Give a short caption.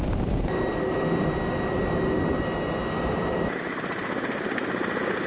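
Kamov Ka-52 attack helicopters in low flight: loud, steady noise of the coaxial rotors and turbine engines.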